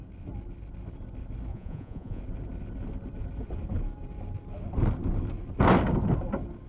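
Steady hum of a car driving, then a loud, sudden crash about six seconds in: a vehicle collision, with smaller knocks just before and after it.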